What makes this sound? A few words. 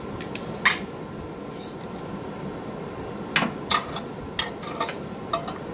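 hand tools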